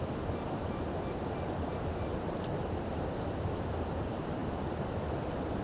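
Small woodland waterfall and river rapids rushing: a steady, even roar of whitewater tumbling over rocks.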